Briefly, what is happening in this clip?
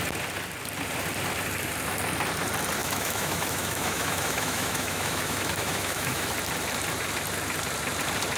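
Steady rain falling.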